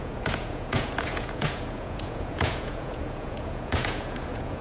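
Irregular sharp taps and clicks, about seven in a few seconds, over faint room noise.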